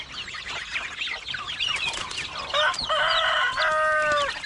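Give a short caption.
Poultry calling.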